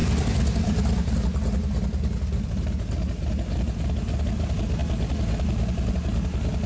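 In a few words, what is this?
truck engine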